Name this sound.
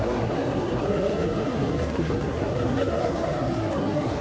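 boat engine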